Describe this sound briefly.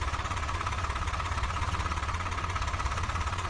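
Homemade model Swaraj 855 4x4 tractor running steadily while pulling a trolley heaped with soil: a rapid, even low chugging like a diesel engine, with a steady whine over it.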